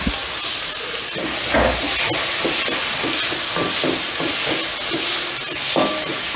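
Tomatoes and onions sizzling in hot oil in a metal kadai while a spatula stirs and scrapes them. There is a sharp knock of the spatula against the pan about one and a half seconds in and another near the end.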